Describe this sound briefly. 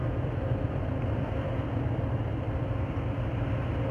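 Steady low drone of a departing purse-seine fishing vessel's diesel engines, with a faint constant whine above it.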